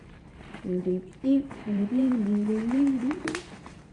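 A boy humming a wavering tune to himself for a couple of seconds, ending in a short laugh.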